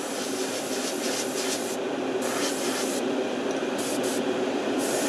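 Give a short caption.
An airbrush spraying paint in long bursts, its hiss cutting out briefly a dozen or so times as the trigger is let off and pressed again. A steady hum runs underneath.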